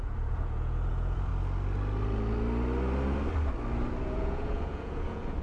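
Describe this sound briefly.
Motorcycle engine heard from on board, under a steady rumble of wind on the microphone.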